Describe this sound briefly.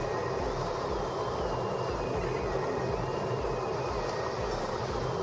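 Single-engine Cessna's piston engine and propeller running steadily at low power on short final, heard from inside the cockpit with airflow noise. A faint high tone glides up and down over it throughout.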